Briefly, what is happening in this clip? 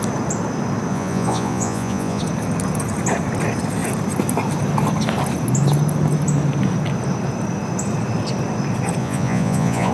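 Coonhound running and playing on dry ground: faint scattered patter of paws and dog sounds.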